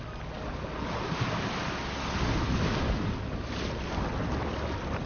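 Ocean waves breaking and washing up the sand, with wind rumbling on the microphone. The surf swells louder about a second in and again briefly toward the end.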